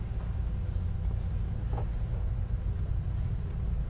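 A steady low rumble and hum, with a faint brief sound about two seconds in.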